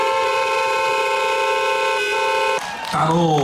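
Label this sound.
band chord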